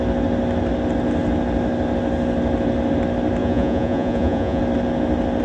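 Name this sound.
hum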